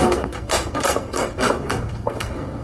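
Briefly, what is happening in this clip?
Plastic snap clips and casing panels of a water purifier clicking and scraping as the panel is pried loose along its seam: a string of irregular clicks.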